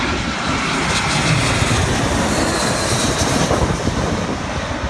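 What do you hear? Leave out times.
Twin-engine jet airliner on final approach, landing gear down, passing low overhead.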